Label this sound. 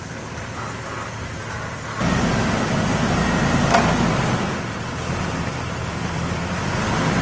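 jeep engine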